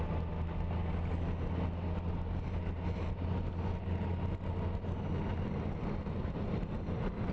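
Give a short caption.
Honda Gold Wing's flat-six engine running at a steady cruise, heard from the handlebar-mounted camera as a continuous low drone under a rush of wind and road noise.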